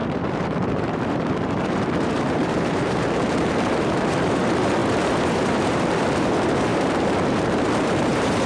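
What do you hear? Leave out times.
Loud rush of wind over a fast-moving camera's microphone during a high-speed downhill skateboard run.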